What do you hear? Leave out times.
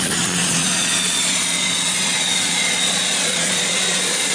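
Oliver farm tractor engine running hard under full load, pulling a weight-transfer sled.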